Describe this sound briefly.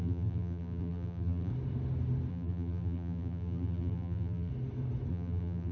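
ATR 42-600's turboprop engines and propellers droning steadily, heard inside the passenger cabin, with a strong low hum.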